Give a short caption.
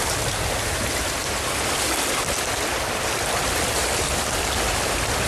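Steady rush of a small mountain trout stream flowing over shallow riffles.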